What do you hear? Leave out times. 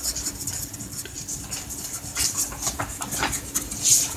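Green marker pen writing on paper.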